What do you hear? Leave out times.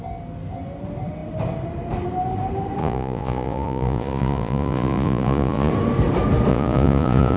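Chichibu Railway 7500 series electric train, a former Tokyu 8090, pulling away and accelerating. Its motor whine climbs steadily in pitch and grows louder.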